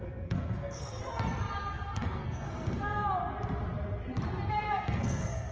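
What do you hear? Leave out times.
Basketballs bouncing on a hardwood gym floor, with sneaker squeaks and voices echoing around a large gym.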